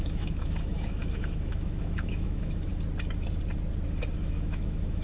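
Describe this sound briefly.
A person chewing a breadstick dipped in marinara sauce, close to the microphone: scattered small wet mouth clicks over a steady low hum.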